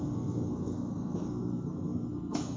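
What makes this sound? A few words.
metal knocks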